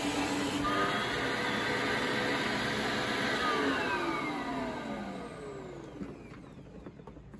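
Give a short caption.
Riccar 8905 vacuum cleaner running at full power.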